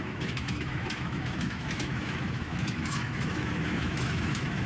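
Kiddie-ride train running round its track: a steady low rumble with a few faint clicks.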